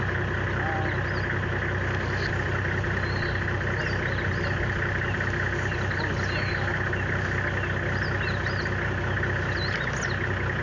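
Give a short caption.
A steady low mechanical hum with many short high bird chirps over it.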